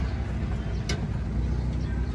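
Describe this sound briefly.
Steady low rumble of motor vehicles on the road beside the stall.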